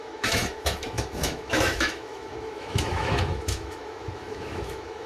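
Sheet-metal breaker panel being handled on a workbench: the steel cover and enclosure give a handful of sharp knocks and scrapes, with some rustling.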